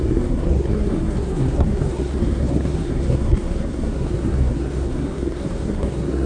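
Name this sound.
ATV engine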